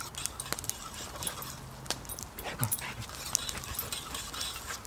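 A metal spoon stirring and clinking against the inside of a metal camping mug: a run of light ticks and scrapes. A brief falling whine is heard about two and a half seconds in.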